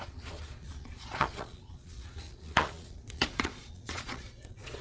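Pages of a large book being turned by hand: a few short papery flicks and rustles, the loudest near three seconds in.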